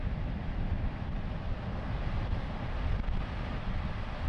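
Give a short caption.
Wind buffeting the microphone, a loud gusty rumble, over a steady running vehicle or machine sound.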